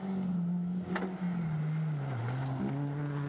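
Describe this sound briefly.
Rally car engines held at high revs on a gravel stage.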